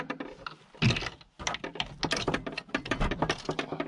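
Rapid, irregular clatter of small knocks and clicks, starting about a second in and stopping near the end.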